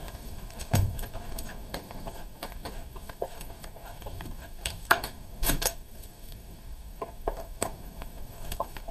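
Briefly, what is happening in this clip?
Irregular small clicks and metallic taps from a hand screwdriver turning self-tapping screws into a cordless chainsaw's housing, fixing the chain catcher and bumper spike, with the metal parts knocking against the screwdriver and housing.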